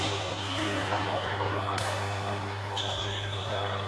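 Badminton racket strikes on a shuttlecock, two sharp hits about a second apart midway through, echoing in a large sports hall.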